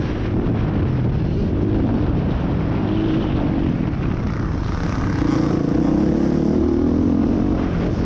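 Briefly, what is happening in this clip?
Dirt bike engine running hard under race load, its pitch rising and falling repeatedly as the throttle is opened and shut through turns and gear changes, heard from an on-bike camera over a steady rush of noise.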